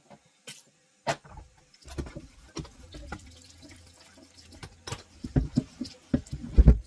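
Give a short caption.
Kitchen tap water running onto a wooden chopping board in a stainless steel sink while it is washed, with repeated knocks and thuds as the board bumps against the sink and tap.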